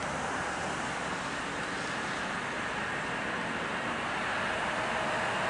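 EP20 dual-system electric locomotive hauling a double-deck passenger train on its approach: a steady rumble of wheels on rail that grows slowly louder. A faint steady whine joins near the end.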